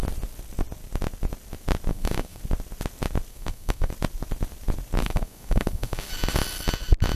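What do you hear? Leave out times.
Microphone handling noise with wind buffeting: irregular thumps, crackles and low rumble as the camera is moved about and set down on a rock slab.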